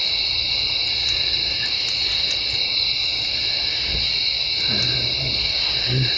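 Steady chorus of night insects, a constant high buzzing in several bands. A couple of short, low sounds come near the end.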